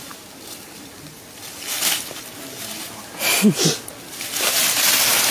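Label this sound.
leaf rustling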